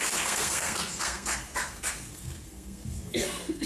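Audience applause dying away, thinning to a few scattered claps about two seconds in. A short voice sound, like a cough or throat clearing, follows near the end.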